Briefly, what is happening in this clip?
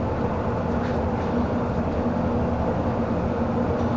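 Steady mechanical drone with a constant low hum, a running machine in the room.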